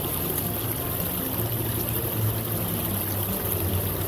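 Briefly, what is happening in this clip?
Shallow creek running over a series of low rock ledges: a steady rush and trickle of water.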